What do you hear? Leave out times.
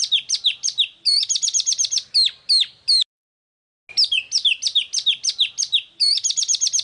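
Recorded songbird calls edited into a looping training track. Rapid strings of sharp chirps, buzzy trills and fast clicking rattles, in segments that repeat and break off abruptly into brief dead silence.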